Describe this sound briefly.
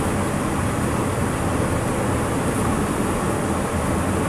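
Cabin noise inside a 2009 ARBOC SOM bus under way: its GM Duramax 6.6 L V8 turbodiesel running, with steady road rumble.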